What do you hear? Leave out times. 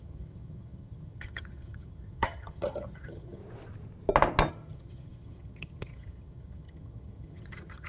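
Eggs being cracked one at a time on a glass mixing bowl.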